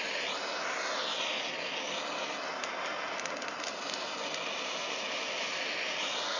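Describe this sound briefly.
Handheld gas torch burning steadily with a blue flame held against a bell pepper, charring its skin; the flame's rushing hiss shifts a little in tone as it moves over the pepper, with light crackles.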